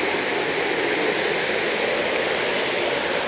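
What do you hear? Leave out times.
Steady rushing of a fast-flowing river, an even wash of water noise with no breaks.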